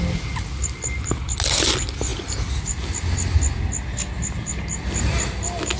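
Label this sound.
insect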